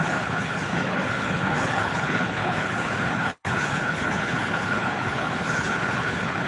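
Steady machine noise from a bread-bakery production line filling a large factory hall, with a thin steady whine above it. The sound cuts out for an instant about three and a half seconds in.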